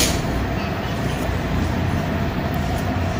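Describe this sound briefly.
Steady low background rumble.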